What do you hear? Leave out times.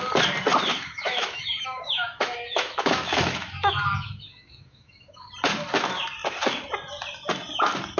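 Backyard hens and a rooster clucking while they feed, with many sharp taps of beaks pecking at a cardboard box and the concrete ground.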